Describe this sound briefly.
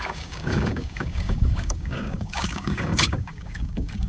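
Water sloshing against a small wooden fishing boat's hull, under a low wind rumble on the microphone, with scattered knocks and clicks of gear being handled on board.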